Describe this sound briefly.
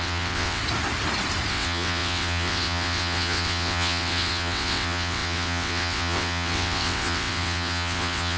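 Floodwater rushing fast over stony ground: a steady, unbroken rush with a low rumble underneath.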